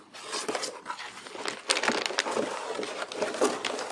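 Cardboard box flaps being pulled open and an LTO9 tape drive in a crinkly anti-static plastic bag lifted out: rustling of cardboard and plastic with scattered clicks and taps, starting about half a second in.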